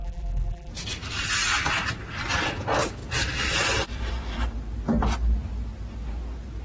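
Colored construction paper rustling and scraping as the folded paper tree is handled, with a single sharp tap about four and a half seconds in, then quiet.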